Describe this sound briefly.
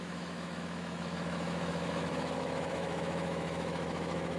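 Diesel train engines running steadily as a GWR diesel train moves slowly along the platform.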